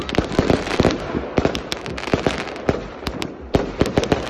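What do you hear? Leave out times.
Many aerial fireworks going off at once.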